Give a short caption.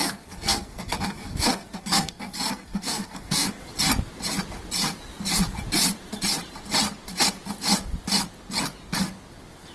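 Farrier's hoof rasp filing a horse's hoof held on a hoof stand, in quick, evenly repeated scraping strokes.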